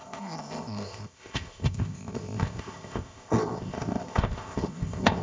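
Low roaring and growling that wavers in pitch, broken by several sharp knocks.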